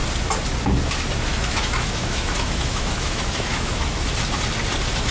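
Hands scrubbing lather through a wet dog's coat in a bathtub: soft wet squishing with scattered small clicks, and one short falling vocal sound about half a second in.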